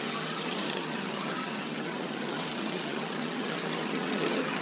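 A steady mechanical hum, like an engine running, with a hiss above it that brightens briefly about two seconds in.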